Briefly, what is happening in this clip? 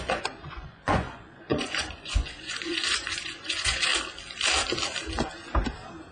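A trading-card box being opened and its plastic-wrapped pack unwrapped: cardboard and plastic wrapper rustling and crinkling, with a run of clicks and taps against a wooden tabletop.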